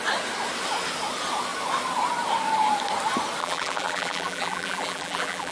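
Emergency-vehicle siren wailing, its pitch slowly falling and rising again. A few sharp clicks and taps cut across it, in a cluster about three and a half seconds in and louder near the end.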